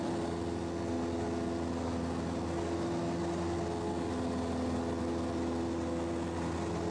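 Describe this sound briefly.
Cessna light aircraft's piston engine and propeller droning steadily in flight, heard from inside the cabin.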